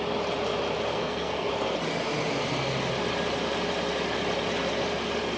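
Crane truck's engine running steadily while the crane lowers a load: an even, unchanging drone with a faint steady hum.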